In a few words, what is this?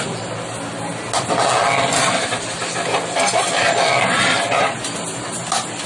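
ladle stirring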